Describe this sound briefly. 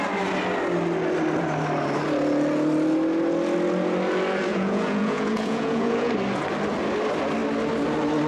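Hypercar endurance prototype race cars, a Porsche 963 among them, passing on track. Several engine notes overlap, each falling as the car slows and rising again as it accelerates away, a few times over.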